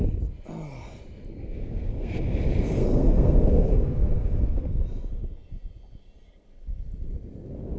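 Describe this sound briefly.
Wind rushing over a body-worn camera's microphone as a rope jumper falls and swings on the rope.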